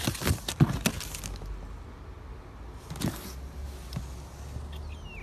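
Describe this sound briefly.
Cardboard packaging and paper being handled.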